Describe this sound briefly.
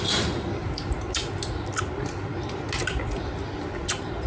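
Crunchy chewing of crisp food close to the microphone: a string of short, sharp crackly crunches at irregular intervals.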